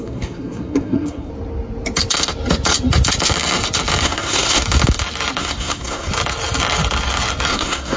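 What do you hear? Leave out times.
Wire-feed welder tack-welding steel cross braces onto a car's floor: two runs of steady crackling hiss.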